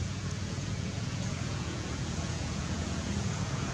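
Steady low rumble with an even hiss of outdoor background noise, no animal calls standing out.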